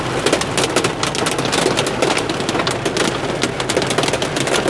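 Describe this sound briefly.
Hail coming down hard with rain: a dense, irregular rattle of many sharp hailstone hits.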